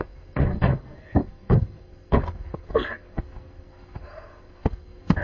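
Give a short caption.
Irregular knocks, thumps and rustling from a person moving about near the webcam, ending with loud bumps as the camera is handled, over a faint steady electrical hum.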